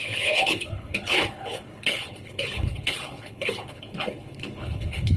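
Metal spatula clattering and scraping against a frying pan, in irregular strokes a couple of times a second, while stirring chilies, garlic and shallots frying in a little oil with melting sugar.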